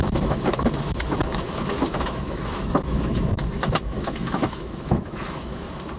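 Tornado wind and rain buffeting a vehicle, heard from inside the cabin: a heavy, steady rumble of wind with scattered sharp knocks of debris striking the body and glass, the strongest about three, four and five seconds in. The rumble eases slightly toward the end.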